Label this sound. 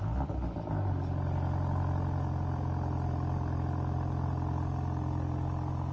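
car engine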